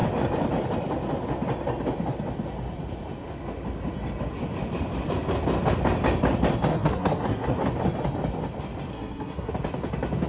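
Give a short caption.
Freight train of empty flatcars rolling past: a steady rumble with rapid clickety-clack of steel wheels over the rail joints. The sound swells and fades several times as the cars' wheel trucks go by.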